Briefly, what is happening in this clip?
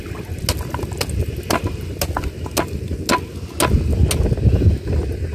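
Bamboo darki fish trap being shaken and knocked over a plastic bucket to empty out the catch, with water dripping and sloshing.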